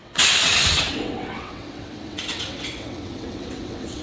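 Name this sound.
train air brake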